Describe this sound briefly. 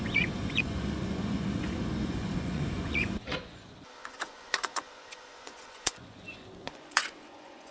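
A white domestic duck gives a few short high calls over the steady low rush of a propane-fired melting furnace.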